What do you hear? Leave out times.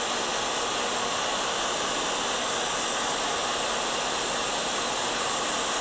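Electric heat gun switched on.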